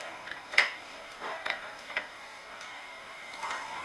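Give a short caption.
Scattered light clicks and clacks of plastic toy kitchen dishes and utensils being handled and set down.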